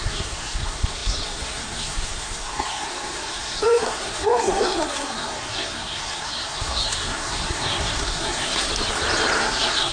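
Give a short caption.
Bees buzzing around a shrub: a steady hum that comes and goes as they fly past the microphone.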